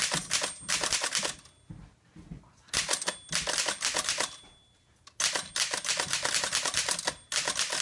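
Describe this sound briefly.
1930s Underwood portable typewriter being typed on.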